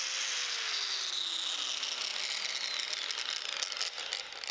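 Angle grinder with a flap disc running free at full speed after a soft start, a steady high whine with no load on the disc. It winds down near the end.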